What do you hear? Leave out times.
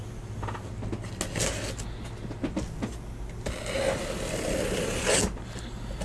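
Cardboard being handled as a sealed hobby case of trading-card boxes is opened: irregular scraping and rustling with a few sharp clicks and knocks, over a steady low hum.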